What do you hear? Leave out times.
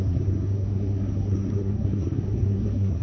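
Cabin drone of an ATR 72-600 turboprop in cruise: a steady low hum from its twin Pratt & Whitney PW127M engines and propellers, with a faint thin high whine above it.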